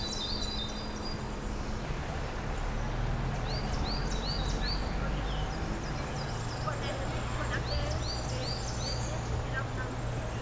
Soundscapes > Nature
20250312 Collserola Mallblava People Pleasant
People, Mallblava, Collserola, Pleasant